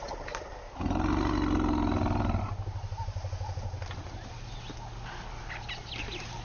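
African elephants calling: one loud bellow about a second in, lasting nearly two seconds, followed by a low steady rumble. It is the herd answering a separated, upset calf.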